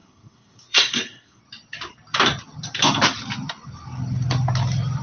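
Cables and plugs being handled, a string of sharp clicks and knocks, followed by a steady low hum that starts about four seconds in.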